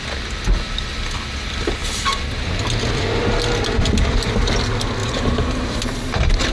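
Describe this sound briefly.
Scattered clicks, knocks and rustling over a hiss that slowly grows louder.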